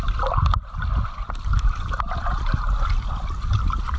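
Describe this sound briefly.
Muffled underwater sound from a GoPro in its waterproof housing moved through lake water: a steady low rumble and water sloshing, with irregular dull thuds.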